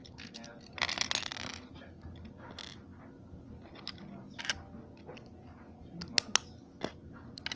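Hard plastic Lego pieces clicking and clattering as they are handled and pulled apart, with a short scraping rustle about a second in and a quick run of sharp clicks near the end.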